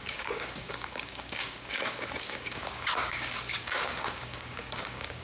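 Trading-card pack handled with gloved hands: faint crinkling of the foil wrapper and cards sliding and flicking against each other, giving scattered, irregular soft clicks.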